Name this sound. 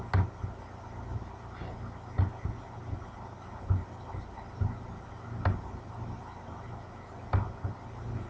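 computer mouse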